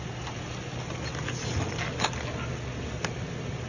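Steady low hum of an idling vehicle engine, with a couple of sharp clicks about two and three seconds in.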